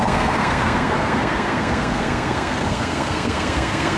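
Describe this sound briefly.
Steady outdoor rumble of wind on the microphone, with distant road traffic.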